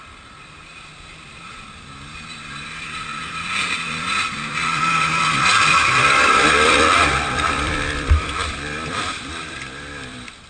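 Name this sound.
dirt bike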